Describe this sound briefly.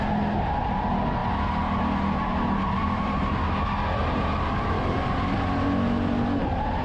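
Flying Tiger race car's engine running hard at racing speed, heard from inside the cockpit.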